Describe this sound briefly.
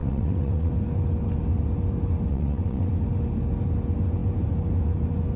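Steady cabin noise inside an Airbus A320 airliner descending toward landing: a loud, even low rumble of engines and airflow with a thin steady tone running through it.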